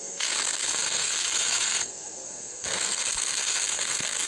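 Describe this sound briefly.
Stick (arc) welding on thin square steel tube in short pulses.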